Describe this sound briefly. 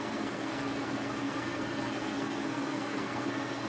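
Brown & Sharpe horizontal milling machine running with a steady hum, its spindle turning a small drill that is being fed into an aluminum knob to drill pin-spanner holes.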